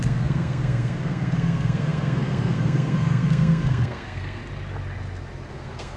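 Low, steady drone of a motor vehicle's engine running, which drops to a quieter, lower hum about four seconds in.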